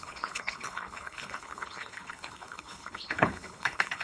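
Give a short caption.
A pot of moringa-pod curry at a rolling boil, bubbling and popping steadily.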